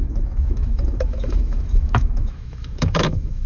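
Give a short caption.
Low rumble of a Ford pickup rolling slowly, heard inside the cab.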